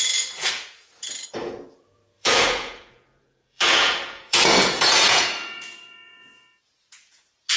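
Hammer blows on the steel of a John Deere 202 plow, about eight irregular strikes, the last loud one ringing on for over a second. The blows are to drive out stuck wheel bolts so the wheels can come off.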